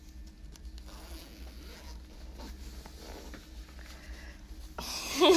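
Clothing rustling as trousers are handled, over a low steady hum, then a brief loud voice cry near the end.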